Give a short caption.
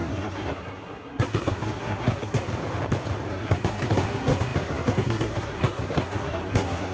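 Kerala temple-festival fireworks (vedikettu) going off as a loud, dense barrage of rapid bangs that run together almost without pause.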